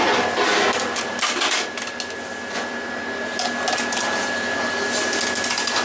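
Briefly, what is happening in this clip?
Scattered clicks, taps and scrapes of a chef's knife against a plastic cutting board and the fish's bones while a skipjack tuna is filleted, over a steady high-pitched hum.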